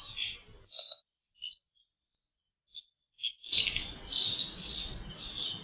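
Night chorus of crickets: a dense, high-pitched trill with pulsing chirps. About half a second in, it cuts out to dead silence for roughly three seconds, broken only by one short, loud high chirp and a few faint blips, then resumes.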